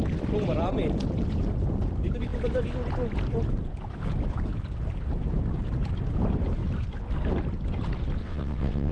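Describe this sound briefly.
Wind buffeting the microphone in a steady low rumble, with water sloshing and splashing as feet wade through shallow seawater.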